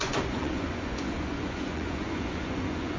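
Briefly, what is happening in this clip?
Steady hum of kitchen ventilation.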